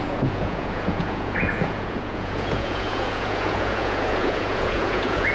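Steady rushing outdoor noise with two brief high bird chirps, one about one and a half seconds in and one near the end.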